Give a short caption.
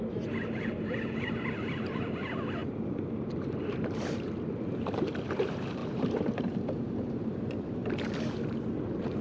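Steady wind noise on the microphone over water lapping against a kayak.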